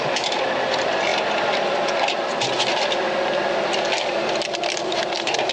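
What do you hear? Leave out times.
Frozen-food vending machine dispensing an order: a steady mechanical hum with many clicks and rattles as the delivery hatch is opened and a plastic tray of frozen gyoza is pulled out.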